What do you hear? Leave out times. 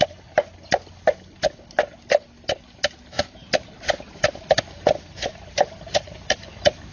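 Wooden pestle pounding chilies, garlic and rock salt in a wooden mortar.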